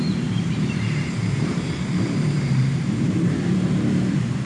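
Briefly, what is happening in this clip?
Outdoor background.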